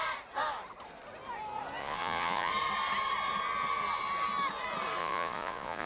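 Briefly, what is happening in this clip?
Football crowd and players shouting and yelling in short, loud bursts.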